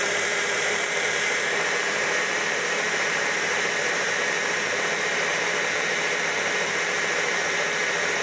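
Small electric hand blender with a mini chopper bowl running steadily at full speed, blitzing parsley and walnuts into pesto. The motor gives a loud, even whine with no change in pitch.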